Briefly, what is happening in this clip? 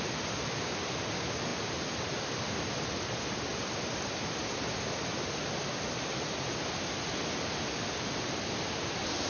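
Fast-flowing mountain river rushing over boulders in white-water rapids.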